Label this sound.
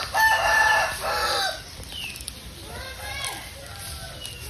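rooster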